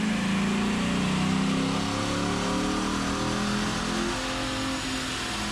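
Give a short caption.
Dodge Durango R/T's 5.7-litre HEMI V8, fitted with a JLT cold air intake, making wide-open-throttle pulls on a chassis dyno.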